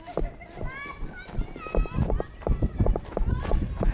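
Running footsteps on ground covered in fallen leaves, about three strides a second, with shouts from people nearby in the middle.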